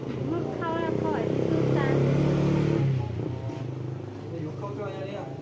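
A motor vehicle engine running close by for about two and a half seconds, then dying away near the middle, with voices talking briefly over it.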